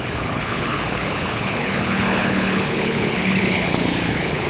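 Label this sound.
traffic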